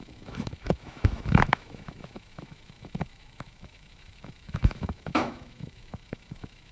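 Top-loading washing machine running quietly: faint, irregular clicks and knocks, with a louder knock about one and a half seconds in and a brief swish of water about five seconds in.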